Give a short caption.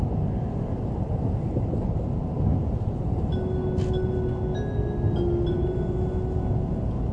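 Steady low rumble and rush of a Shinkansen train running, heard from inside the passenger cabin.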